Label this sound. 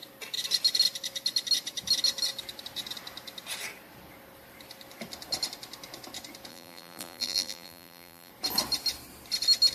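satellite finder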